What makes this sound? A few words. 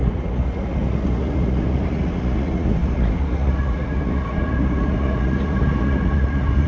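wind noise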